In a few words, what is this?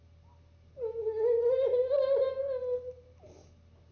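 human voice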